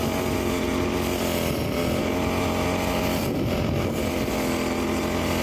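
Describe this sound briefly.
Engine-powered brush cutter running steadily, its engine speed rising and falling slowly as it works through grass.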